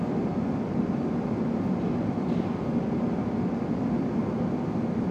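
Steady low rumble with no distinct events, like a machine or engine noise heard at a distance.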